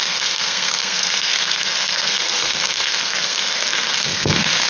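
Meat and green vegetables sizzling steadily as they are stir-fried in a large steel wok, with a wooden spatula turning them and scraping the pan a couple of times near the end.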